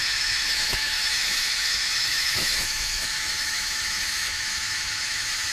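Philips Thermo Protect hair dryer running steadily, blowing into hair: a constant rush of air with a faint steady whine.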